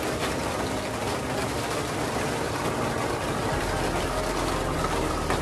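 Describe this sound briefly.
Heavy rain pouring, with a vehicle engine running underneath.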